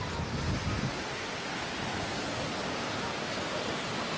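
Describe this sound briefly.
Small waves breaking and washing up on a sandy beach: a steady, even rush of surf.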